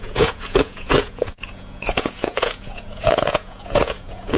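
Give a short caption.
Teeth biting and crunching through frozen matcha green-tea ice.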